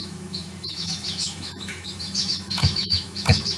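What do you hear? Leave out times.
Small birds chirping over and over in the background, faint high twitters throughout.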